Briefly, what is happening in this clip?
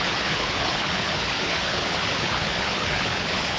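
Waterfall cascading over rock ledges: a steady rush of falling water.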